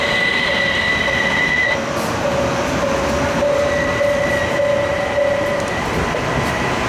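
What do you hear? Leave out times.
Kumamoto city tram running on its street track.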